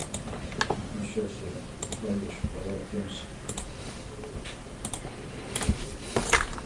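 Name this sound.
computer keyboard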